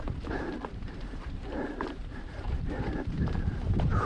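A road bicycle riding over wet cobblestones: a dense, irregular clatter of knocks and rattles as the bike and camera are shaken by the stones.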